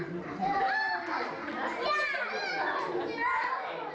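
Several young children calling out and talking at once, their high-pitched voices overlapping.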